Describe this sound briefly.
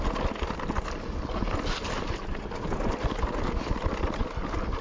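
Mountain bike riding down a rough dirt trail, tyres and frame rattling with a constant run of small irregular knocks over roots and rocks.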